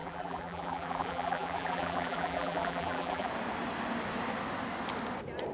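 Road traffic: a passing vehicle's tyre and engine noise swelling to a steady rush over a few seconds, then cutting off suddenly shortly before the end.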